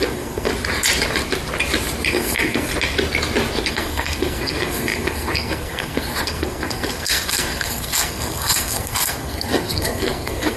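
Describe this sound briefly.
A person chewing a mouthful of crispy batter-fried chicken, with irregular crunches and clicks and a few louder crunches now and then.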